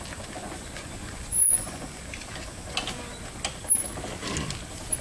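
Hand crank of the Model T railcar's jack being worked, giving short, high-pitched metallic squeaks about every two seconds with light clicks between them.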